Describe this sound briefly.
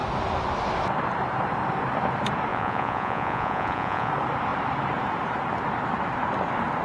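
Highway traffic passing, garbage trucks among it: a steady rush of tyres and engines.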